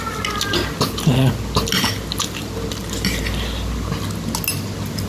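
Someone chewing a mouthful of chicken curry and rice, with scattered small clicks and smacks, the sharpest about two seconds in. A metal spoon scrapes rice across the plate about four seconds in.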